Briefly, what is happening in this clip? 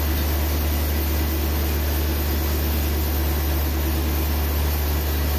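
Large band sawmill running: a steady, loud low machine hum with the whir of the band blade over it.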